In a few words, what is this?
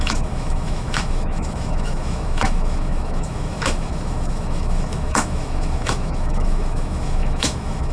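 trading cards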